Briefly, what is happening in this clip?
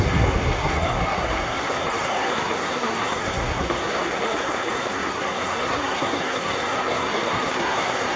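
Torrential rain falling in a steady hiss.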